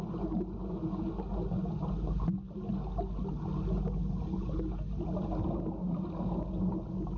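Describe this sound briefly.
Muffled underwater sound of a swimming pool, heard with the microphone submerged: a steady low rumble and hum with gurgling water movement.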